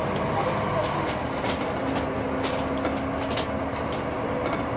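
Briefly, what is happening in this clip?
Railway station background noise heard from above: a steady rumble of trains with hums that come and go a few times, and faint voices.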